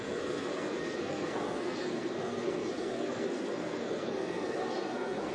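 A steady, loud rumbling roar that holds even throughout, with a few faint voices over it.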